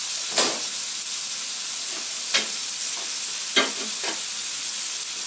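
Sliced chayote, carrot and tomato frying in a little shrimp broth in a non-stick wok: a steady sizzling hiss. Three short knocks come about a half, two and a half and three and a half seconds in.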